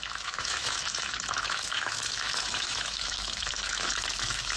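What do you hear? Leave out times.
Panko-coated bread dough frying in a pan of hot oil.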